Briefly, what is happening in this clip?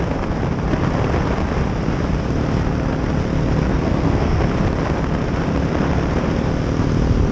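Motorcycle riding along, its engine running steadily under a loud rush of wind noise on the microphone.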